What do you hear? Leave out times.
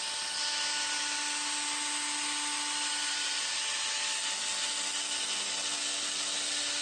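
DeWalt cordless drill running at a steady speed, spinning a 3000-grit sanding disc across a wet plastic headlight lens: a steady motor whine over the hiss of the wet sanding.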